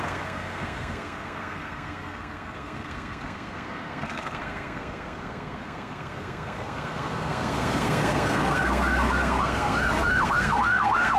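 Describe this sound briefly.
Heavy trucks and other road traffic passing.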